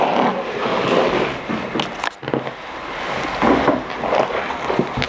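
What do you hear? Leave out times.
Rustling and scraping handling noise from someone moving about with a handheld camera, broken by several sharp clicks and knocks.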